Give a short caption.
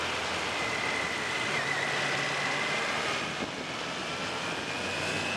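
Suzuki GSX1400's inline-four engine running under way, over steady wind noise.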